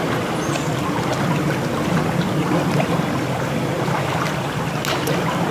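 Steady rush of flowing creek water, with a single sharp click about four and a half seconds in.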